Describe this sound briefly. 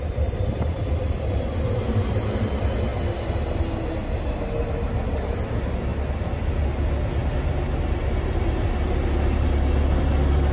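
Class 755 bi-mode multiple unit moving past close by on its wheels and rails.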